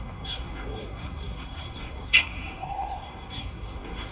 Grugapark, Virchowstr. 167 a, Essen, Deutschland - essen, gruga park, parrot aviary
Inside the Gruga Park at the birdcages. The sounds of parrots in their aviary plus the voice and bird sound imitation of a visitor.
Im Gruga Park an den Vogelkäfigen. Der Klang von Papageienstimmen in ihren Volieren und die Stimme eines Besuchers der Vogelstimmen nachahmt.
Projekt - Stadtklang//: Hörorte - topographic field recordings and social ambiences
Essen, Germany, 9 April 2014